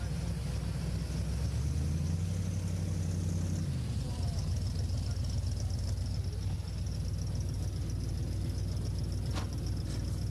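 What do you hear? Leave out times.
AC Cobra replica's V8 engine running under way.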